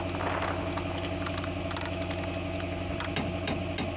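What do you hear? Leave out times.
Irregular metal clinks and knocks from a trolley jack and a rear suspension arm being worked into place against spring pressure.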